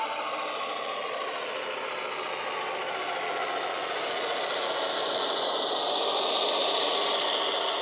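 Irish A Class diesel locomotive model's DCC sound decoder playing the locomotive's diesel engine sound through its small onboard speaker, running steadily as the model approaches and passes. It grows louder to a peak about six and a half seconds in and fades near the end.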